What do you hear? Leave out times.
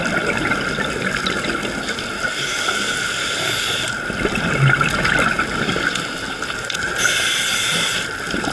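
A scuba diver breathing through a regulator, heard underwater.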